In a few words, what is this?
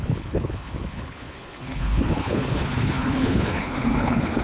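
van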